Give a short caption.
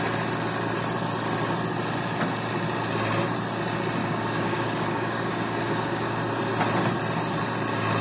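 JCB backhoe loader's diesel engine running steadily while the backhoe arm digs.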